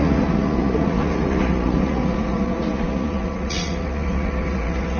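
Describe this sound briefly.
Mercedes-Benz OM906 LA straight-six diesel of a BredaMenarinibus M240 city bus running, heard from inside the passenger cabin.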